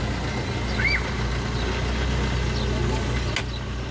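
Steady low outdoor background rumble, with a short chirp about a second in and a single sharp click near the end.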